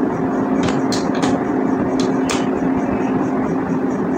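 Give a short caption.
Scattered single keystrokes on a computer keyboard, about ten clicks at an uneven pace, over a steady low hum.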